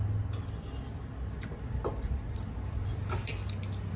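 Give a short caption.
Mealtime sounds of hand-eating from plates and steel bowls: scattered light clinks and clicks of a spoon and dishes, with soft squishing of rice and curry being mixed by hand.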